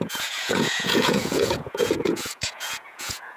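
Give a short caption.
Irregular rubbing and scraping of small plastic parts being handled: a toy agitator fitted into a homemade toy washing machine made from a plastic cosmetic jar, and its lid set on loosely.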